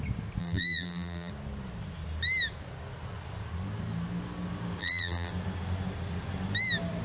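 Hand-held mouth-blown game call imitating a muntjac (barking deer). It gives four short, high calls spaced a second or two apart, each rising then falling in pitch.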